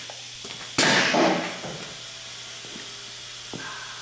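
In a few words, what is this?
sheet metal brake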